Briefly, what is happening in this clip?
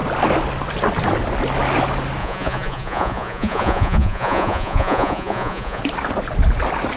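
Kayak on a river: paddle strokes and water splashing and rushing against the hull, with wind buffeting the microphone in low rumbles now and then.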